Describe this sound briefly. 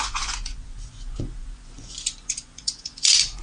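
Utility knife cutting through a rubber eraser, trimming around a carved leaf stamp: short cutting and scraping strokes and scattered clicks and taps as the knife and eraser are handled on paper.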